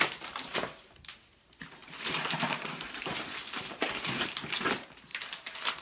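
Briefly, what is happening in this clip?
Packaging crinkling and items being handled in a cardboard box: irregular rustling with scattered clicks, in two long stretches with a short pause between.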